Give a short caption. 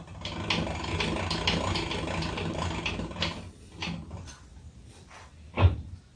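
Light metal-on-metal rattling as tooling is handled at a milling machine spindle and vise.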